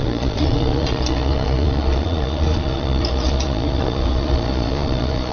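Steady low rumbling roar of the clay tanoor oven's fire, with a few light clicks of the baker's metal hooks.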